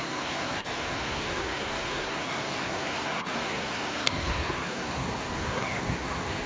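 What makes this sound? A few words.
waterfall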